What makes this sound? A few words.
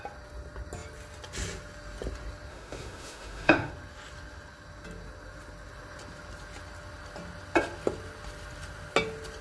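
cookware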